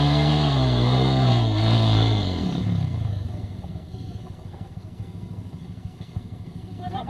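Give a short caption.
Off-road trail motorcycle engines running and being revved on a muddy track, with several short swells of throttle.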